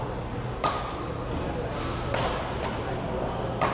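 Badminton rackets striking a shuttlecock in a rally: three sharp hits about a second and a half apart, echoing in a large hall, over a murmur of voices.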